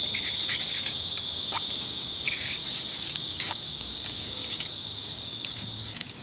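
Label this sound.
insect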